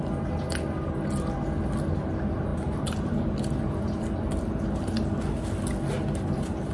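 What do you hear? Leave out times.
A person eating by hand and chewing, close to the microphone: many small mouth and food clicks over a steady low hum.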